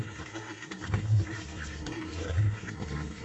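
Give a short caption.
Tap water pouring steadily into a basin of water.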